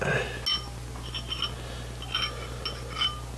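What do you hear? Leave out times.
A metal spoon clinking against a glass bowl while stirring a watery glue-and-borax mixture.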